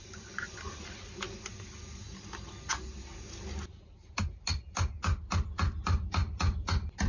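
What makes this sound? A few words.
hammer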